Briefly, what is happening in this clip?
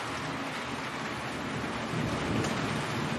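Heavy rain falling steadily in a dense, even hiss, running off a corrugated roof edge.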